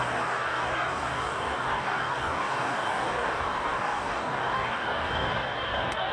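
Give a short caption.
Boeing 777 freighter's twin GE90 turbofans at high power as it accelerates along the runway on its takeoff roll: loud, steady jet noise.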